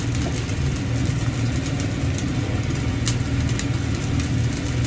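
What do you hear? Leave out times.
Chicken-and-tofu meatballs sizzling in a frying pan, a constant fine crackle over a steady low mechanical hum.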